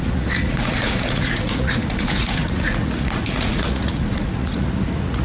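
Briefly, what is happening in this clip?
Crunchy snack chips being chewed close to the microphone: a run of crisp crackles and crunches.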